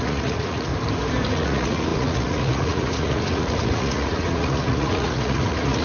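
Pot of mango talkari boiling steadily on high heat, the last of its cooking water bubbling off.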